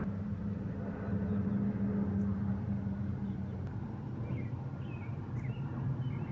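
Jet engines of an Airbus A350 airliner flying overhead: a steady low rumble with a hum that is strongest in the first few seconds. A few faint high chirps come in during the second half.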